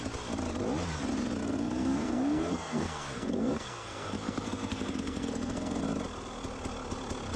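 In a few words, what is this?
motorcycle engine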